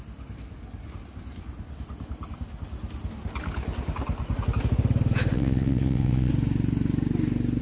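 A vehicle engine running with a fast, even pulse, growing louder over about five seconds and then staying loud.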